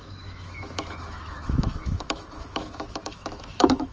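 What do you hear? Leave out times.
Irregular clicks and knocks of a landing net being handled and its head twisted on the handle.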